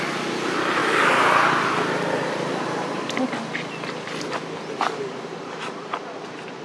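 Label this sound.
ambience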